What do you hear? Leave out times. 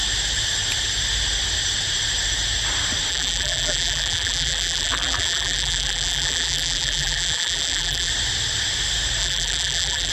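Steady chorus of forest insects, several unbroken high-pitched tones layered together, over a low rumble.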